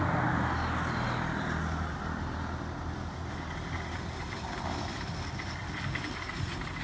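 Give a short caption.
A motor vehicle's engine runs with a steady low hum.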